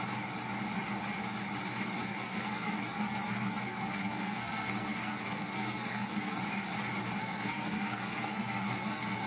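Electric motor driving a small rotating-machine test rig, running steadily: an even whirring noise with several steady tones that do not change.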